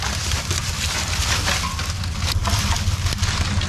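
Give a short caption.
Dry sticks and leaves crackling and snapping as tangled brush is pulled from under a boat trailer, over the steady low hum of an idling truck engine.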